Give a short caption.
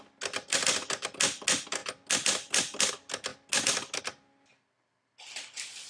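Manual typewriter typed hunt-and-peck with two index fingers.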